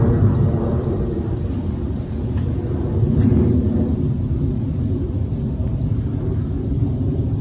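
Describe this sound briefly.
Steady low rumble of wind on the microphone.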